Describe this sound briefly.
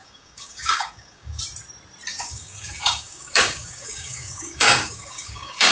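A spoon and colander knocking against a stainless steel cooking pot: about ten sharp, irregular taps as mustard greens are tipped in and pushed down.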